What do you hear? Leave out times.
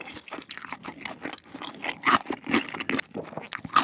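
Close-miked chewing of a crisp-fried chicken-skin dumpling, many small wet crackles and crunches.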